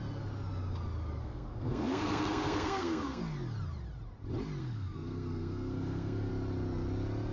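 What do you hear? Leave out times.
Sport motorcycle engine running hard while the bike accelerates, its pitch climbing steadily.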